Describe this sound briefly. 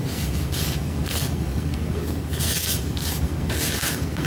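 Paper and cardstock being handled on a cutting mat: a series of short, faint rustling swishes over a low steady hum.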